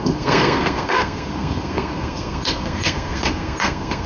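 Handling sounds from working a small hand-built clay pot with a wooden tool: a soft rub, then four sharp clicks about 0.4 s apart in the second half.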